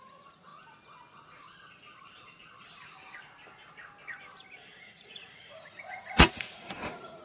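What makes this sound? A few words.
air rifle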